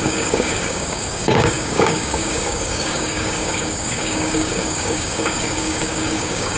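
Steady high-pitched insect chorus, with a sharp knock about one and a half seconds in and a fainter one half a second later.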